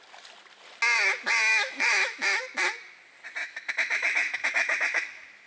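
Mallard duck call blown by a hunter: after a quiet start, five loud quacks about a second in, then a quicker run of short quacks, and another loud string of quacks beginning near the end.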